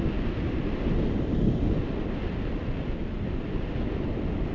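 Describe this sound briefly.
Wind buffeting the microphone of a camera carried by a tandem paraglider in flight: a loud, steady, low rush of airflow.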